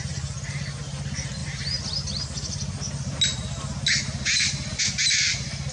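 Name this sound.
francolin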